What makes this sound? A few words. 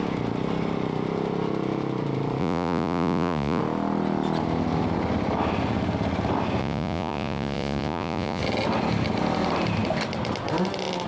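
motorcycle engine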